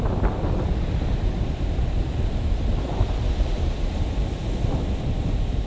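Wind buffeting the microphone in a steady low rumble, with faint scraping of hands digging through dry beach sand.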